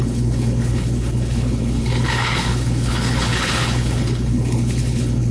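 Raw peanuts poured into a wok of salt for dry-frying, a rattling hiss from about one and a half to four seconds in, over a steady low hum from the stove area.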